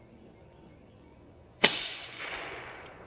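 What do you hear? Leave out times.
A single shot from a scoped bolt-action long-range rifle.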